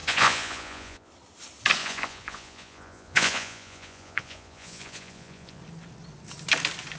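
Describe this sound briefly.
A long wooden stick beating the leafy branches of a chestnut tree to knock the chestnuts down: four strikes, each a loud rustling swish of leaves and twigs, with a few small sharp knocks after some of them.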